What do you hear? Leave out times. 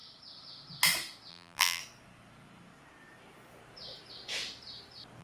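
Five sharp clicks at uneven spacing, with two quick runs of short, high chirps between them.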